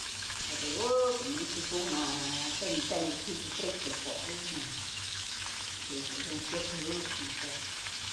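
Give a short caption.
Steady sizzling of food frying in a hot pan.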